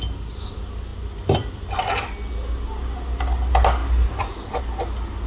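Scattered small clicks and taps of hands handling an opened iPhone and a precision screwdriver on a work mat, with a couple of short, faint metallic rings. A low steady hum runs underneath.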